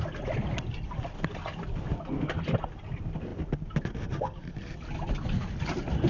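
Camera rubbing and knocking against clothing, with many short scrapes and bumps over a steady low rumble.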